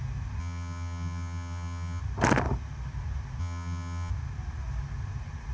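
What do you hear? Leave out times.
Steady low rumble of water rushing over an indoor artificial sheet wave, driven by its pumps.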